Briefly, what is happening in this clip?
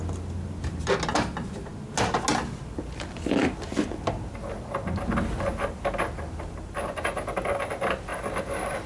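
A few sharp metal clicks and knocks.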